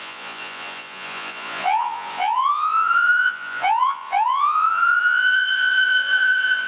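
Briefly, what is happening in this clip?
Steady street noise.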